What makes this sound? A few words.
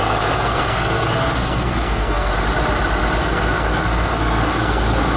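truck engine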